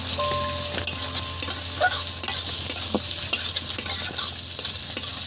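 Potato filling frying and sizzling in a pan while it is stirred, with frequent short scrapes and taps of the utensil against the pan.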